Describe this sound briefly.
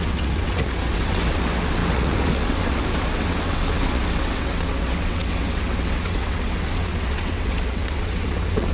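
Compact excavator's engine running steadily as its bucket tears sticks and mud out of a beaver dam, with scattered knocks and snaps, and muddy water rushing out through the breached dam.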